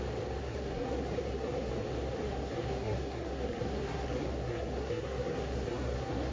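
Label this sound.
ferry engine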